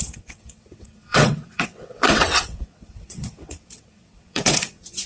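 Kitchen utensils being handled: a spoon tapping against a plastic blender jar and being set down in a sugar bowl on a plastic tray. It comes as a few separate light clicks and knocks, with a short run of them near the end.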